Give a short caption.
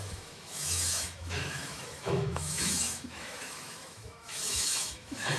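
A person breathing hard after a set.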